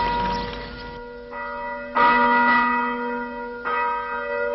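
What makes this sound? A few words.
bell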